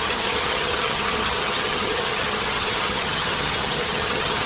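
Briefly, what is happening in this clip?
Honeybees buzzing steadily around an opened hive box, the colony disturbed by a frame of comb being lifted out.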